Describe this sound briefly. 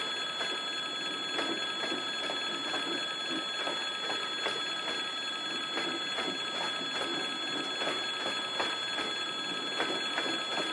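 Level-crossing warning bell ringing on without a break while a passenger train's coaches roll past, wheels clattering over the rails.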